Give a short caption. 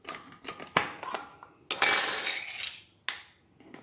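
Measuring spoons clinking and tapping against a bowl and tin while baking powder is spooned out and levelled.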